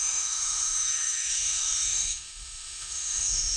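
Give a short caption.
Makita GA4033 cordless angle grinder running with a high whine and a hiss, its disc cutting through steel sheet along a clamped straightedge.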